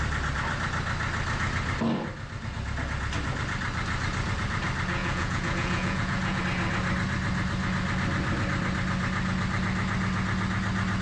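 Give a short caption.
Allis-Chalmers 5020 compact tractor's diesel engine running steadily with an even, fast knock as it drives up close.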